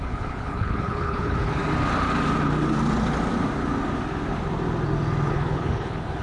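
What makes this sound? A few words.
vehicle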